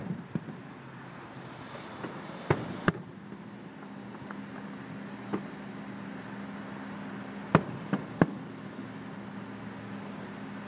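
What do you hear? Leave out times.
Aerial firework shells bursting in the distance.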